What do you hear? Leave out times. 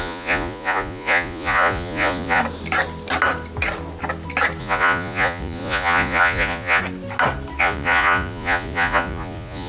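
Teal plastic spatula stirring thick, simmering spinach purée in a nonstick pan: quick, irregular scraping strokes against the pan.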